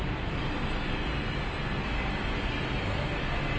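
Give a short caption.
Steady low rumble of city background noise in a narrow laneway, with no distinct events.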